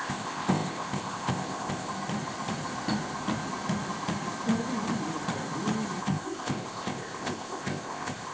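Running footfalls on a treadmill belt, an even thud about three times a second, over the steady hiss and hum of the treadmill's motor and belt.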